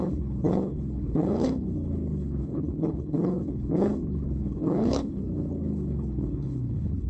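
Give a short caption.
Ford Mustang Mach 1's 5.0-litre V8 starting through a REMUS cat-back exhaust with valved rear silencers. After a few faint taps.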